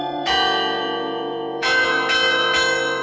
Beffroi de Bergues - Département du Nord
Maître carillonneur : Mr Jacques Martel
Hauts-de-France, France métropolitaine, France, 13 June 2020